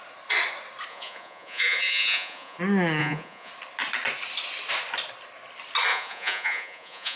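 Chopsticks clicking and tapping against a plastic sushi tray and a ceramic dipping bowl, with chewing. A short hummed 'mm' comes about three seconds in.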